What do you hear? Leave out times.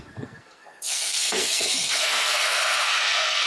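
A few light knocks and clinks.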